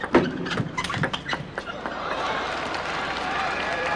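A table tennis rally: the ball struck back and forth, sharp clicks of bats and table at an uneven rate over the first two seconds. Then an arena crowd cheers and applauds the won point, growing louder.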